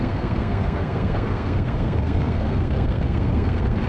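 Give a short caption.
Ultralight trike (motorized hang glider) in flight: its pusher engine and propeller run with a steady drone under heavy wind rush on the microphone.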